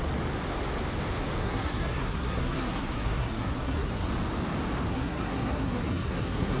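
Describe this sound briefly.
Ocean surf breaking and washing up over a pebble beach: a loud, steady rush of water noise.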